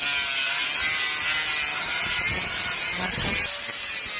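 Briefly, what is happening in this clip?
Electric angle grinder cutting old disc-plough steel with a thin cut-off disc: a steady high hiss of metal being cut, with the motor's whine sagging and recovering as the disc bites.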